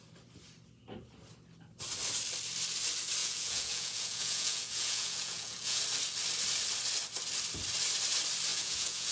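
Clear plastic packaging bag crinkling and rustling loudly close to the microphone as it is opened and a purse is worked out of it. The crinkling starts about two seconds in, breaks off briefly near the end, then resumes.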